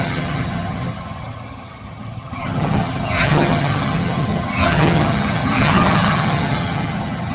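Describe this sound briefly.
Supercharged 6.2-litre LT4 V8 of a 6th-gen Camaro ZL1, breathing through a Roto-Fab cold air intake, revved in about seven quick blips that each climb and fall back.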